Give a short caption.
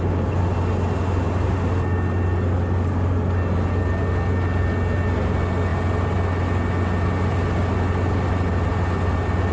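A Kubota Dynamax REVO combine harvester running steadily while it cuts rice: a constant low engine drone with a steady high whine on top.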